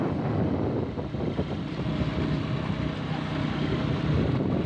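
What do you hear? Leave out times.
Motor vehicle driving, its engine running steadily under heavy wind noise on the microphone.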